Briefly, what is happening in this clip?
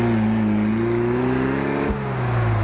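Engine of a small off-road 4x4 revving up and down under load as it climbs out of a muddy stream gully.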